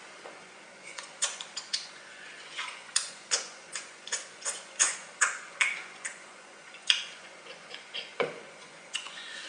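Irregular short, sharp clicks and smacks, a couple of dozen over about eight seconds, from a person sipping canned carbonated soda through a straw and tasting it; they stop shortly before the end.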